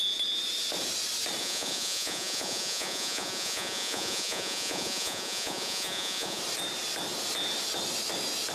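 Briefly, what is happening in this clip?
A sledgehammer and a hand hammer forging a red-hot steel sword blade on an anvil.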